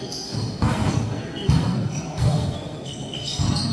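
A volleyball being struck during a rally, several sharp hits about a second apart echoing in a large sports hall, with short squeaks of shoes on the court floor.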